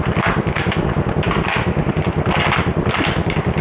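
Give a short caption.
A 3x3 Rubik's Cube being turned by hand: irregular clusters of light plastic clicks as its layers are twisted, with short pauses between runs of moves.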